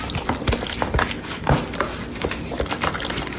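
Wooden spoon whipping mashed potatoes in a plastic bowl: brisk stirring with irregular light clicks and knocks of the spoon against the bowl, one louder knock about one and a half seconds in.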